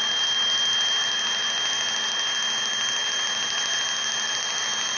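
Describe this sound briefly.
Surgical smoke evacuator running during CO2 laser resurfacing: a steady rushing hiss with a constant high tone over it.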